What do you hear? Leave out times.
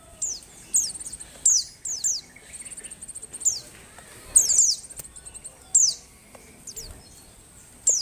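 Female white-eye (pleci) calling in breeding condition: short, high chirps that slide downward, repeated irregularly, often in quick twos and threes.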